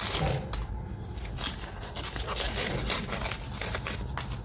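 Foil wrapper of a KitKat bar crinkling and crackling as it is peeled open by hand: an irregular run of sharp crackles that stops near the end.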